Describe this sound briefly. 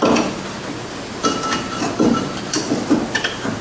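Flat-blade screwdriver prying the outer brake pad and its retaining clips off a 2003 Ford Focus front brake caliper: irregular metal clicks, knocks and clinks.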